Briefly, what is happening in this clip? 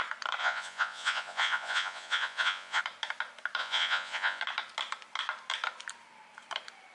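A utensil clinks rapidly against a glass jar as a cream and curry sauce is stirred until smooth.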